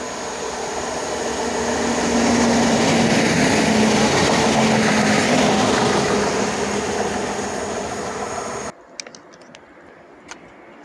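SA137 diesel multiple unit running past as it pulls into a station, growing louder to a peak about three and a half to four and a half seconds in, with a steady engine hum under the running noise, then fading away. The sound cuts off abruptly about eight and a half seconds in, leaving a much quieter background with a few faint clicks.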